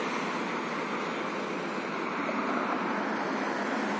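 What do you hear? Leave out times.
Road traffic on a city street.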